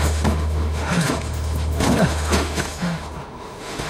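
Boots crunching and bodies thudding in snow and ice as climbers scramble down into a crevasse: a handful of sharp crunches over a low steady rumble that cuts off about three seconds in.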